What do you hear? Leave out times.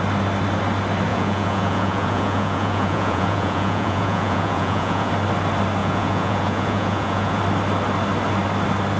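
Steady drone of an ATR turboprop cockpit on approach, its engines throttled back toward flight idle: an even rushing noise over a deep, unchanging hum.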